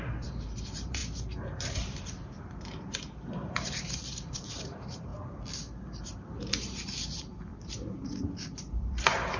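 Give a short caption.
Crisp dollar-bill paper crinkling and rustling in irregular little crackles as fingers fold and press creases into a small origami dog.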